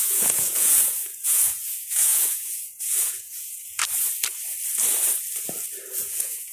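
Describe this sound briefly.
Dry grass, weeds and leafy brush rustling and swishing against a person pushing through them on foot, in irregular swells.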